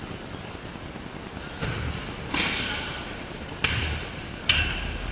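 A futsal ball being kicked and bouncing on a sports hall floor: five or six sharp knocks from about one and a half seconds in, each ringing briefly in the hall. A high held squeak or whistle-like tone sounds in the middle.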